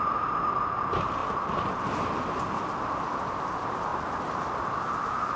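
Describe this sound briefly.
Storm at sea: howling wind whose pitch slowly rises and falls over a steady rush of rain and spray.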